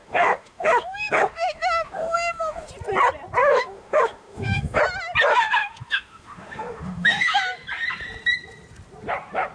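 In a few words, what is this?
dog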